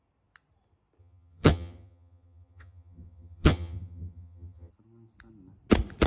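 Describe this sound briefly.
WE Tech Glock 17 gas blowback airsoft pistol firing with no BBs loaded.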